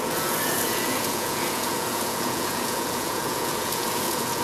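Steady sizzling hiss of food cooking on a tabletop barbecue grill and hotpot, with a faint steady tone underneath.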